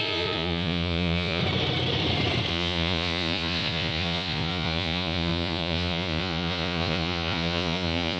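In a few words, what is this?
train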